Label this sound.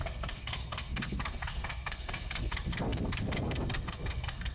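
engine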